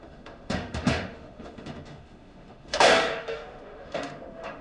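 Table football play: sharp knocks and clacks of the ball being struck by the rod figures and hitting the table, four or so in all, the loudest bang about three seconds in.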